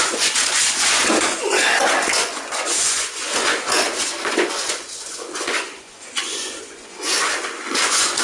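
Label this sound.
cardboard box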